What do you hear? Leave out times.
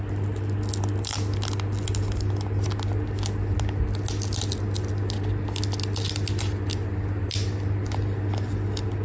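Foil booster pack wrapper crinkling and tearing as fingers work it open.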